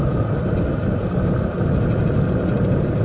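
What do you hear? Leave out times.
Steady cab drone of a MAN concrete mixer truck cruising on the open road: diesel engine and tyre noise heard from inside the cab.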